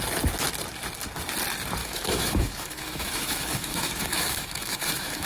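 Plastic poly-bag packaging crinkling and rustling as it is handled, with a few sharp crackles, the loudest two close together a little after two seconds in.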